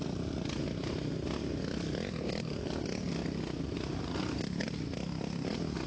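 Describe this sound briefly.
Yamaha Raptor 700R's single-cylinder four-stroke engine running steadily under way, its revs rising and falling with the throttle.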